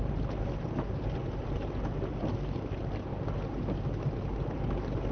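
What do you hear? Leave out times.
Heavy rain falling, with many small drops ticking on a surface, over a steady low hum.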